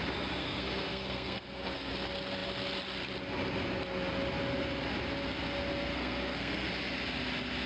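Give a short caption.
Kobelco SK200 excavator's diesel engine running steadily under working load as the machine swings and digs, with a steady high tone held over the engine rumble.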